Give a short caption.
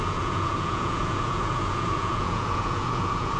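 Steady rush of airflow around the cockpit and canopy of a DG-303 glider in flight, with a constant mid-pitched tone running through it.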